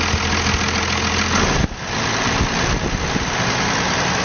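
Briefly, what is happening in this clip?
Cummins 12-valve 5.9-litre turbo-diesel inline-six running steady and strong, heard close up under the open hood.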